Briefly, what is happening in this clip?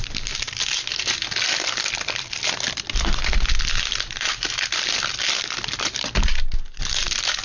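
Foil wrappers of Panini Prizm basketball card packs crinkling and tearing as they are handled and opened.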